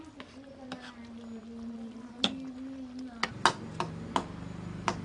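Steel ladle clinking and scraping against a steel kadai while a simmering curry is stirred: single sharp clinks at first, then several in quick succession in the second half.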